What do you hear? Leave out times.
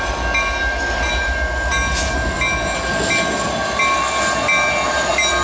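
Railroad grade crossing signal bell ringing steadily as a diesel train approaches.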